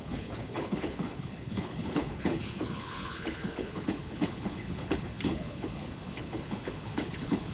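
A train running along the track: a steady low rumble with the clacking of wheels on the rails, and a sharp tick about once a second.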